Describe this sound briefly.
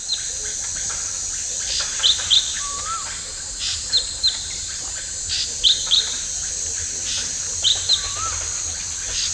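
Several birds calling over a steady high-pitched insect drone.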